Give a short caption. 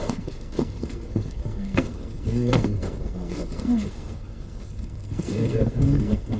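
Handling noise: several sharp clicks and taps.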